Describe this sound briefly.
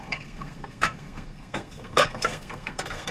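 Irregular wooden knocks and clunks of crates being shifted and straightened on a wooden cart, a string of separate thuds with short gaps between them.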